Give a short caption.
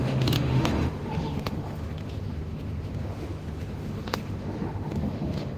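Kittens crunching dry cat kibble: a steady run of small sharp crunches and clicks as several of them chew at once.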